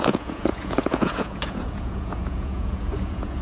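A burst of small plastic clicks and rattles as a USB plug is handled and pushed into a USB cable's socket, during the first second and a half, over a low steady hum.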